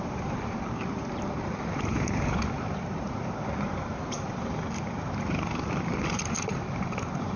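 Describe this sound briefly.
Steady low rumble of outdoor background noise with short clicks and knocks scattered through it, a few of them louder.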